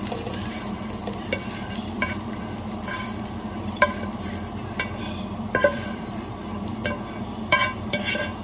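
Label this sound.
frying pan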